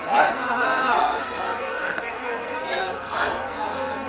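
Many men's voices overlapping at once, a steady crowd of speech with no single voice standing out.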